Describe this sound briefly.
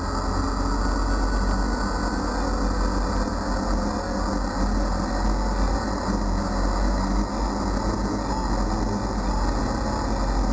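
DJI Phantom quadcopter's electric motors and propellers whirring steadily in flight, heard up close through the GoPro mounted on it, with a heavy low rumble of prop wash and wind buffeting the microphone.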